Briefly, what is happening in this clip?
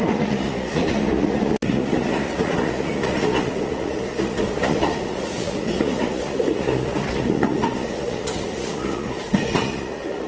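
Electric commuter train heard from inside the carriage while running: a steady rumble of wheels on rail, with repeated clickety-clack over the rail joints.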